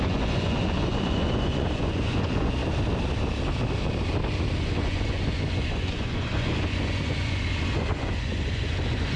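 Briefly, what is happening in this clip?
An engine running steadily, its pitch slowly rising and falling several times, under heavy wind rush.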